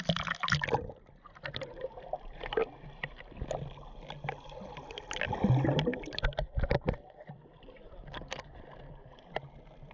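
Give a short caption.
Sea water splashing and gurgling around a camera held at the water line as it dips under and comes back up, with many short, sharp splashes against it.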